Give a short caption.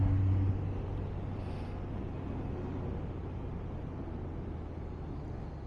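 Honda CBR1100XX Blackbird's inline-four engine accelerating hard.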